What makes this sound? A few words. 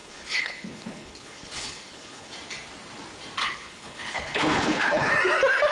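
cat crash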